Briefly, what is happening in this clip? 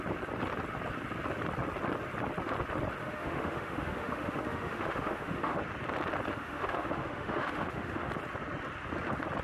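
Wind rushing over the microphone of a camera moving with a bicycle along a paved road, a steady rush with fluttering gusts.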